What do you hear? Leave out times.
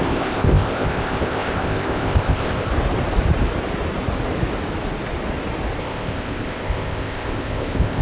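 Steady rush of river rapids pouring over rocks, with wind buffeting the microphone in uneven gusts.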